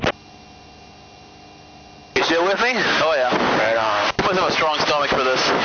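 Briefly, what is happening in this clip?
Voices over the aircraft radio and intercom, cutting in and out abruptly as transmissions key on and off.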